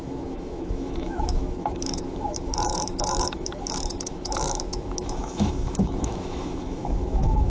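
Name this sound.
fishing reel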